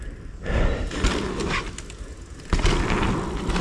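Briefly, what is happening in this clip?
Mountain bike ridden fast over dirt jumps.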